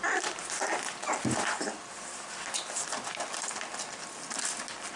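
A litter of young puppies scrambling over each other on a blanket: scratchy rustling and scuffling with small sharp ticks, and one soft thump about a second in.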